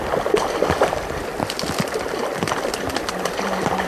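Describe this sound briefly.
Steady hiss of rain falling on a pond.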